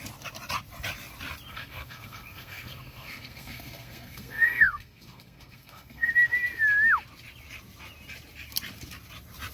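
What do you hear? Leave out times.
American Bully dogs panting and snuffling at close range.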